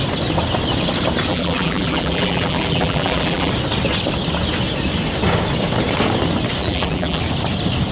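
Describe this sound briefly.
A large flock of 12-day-old chicks peeping continuously: many overlapping high-pitched peeps merging into a steady chorus.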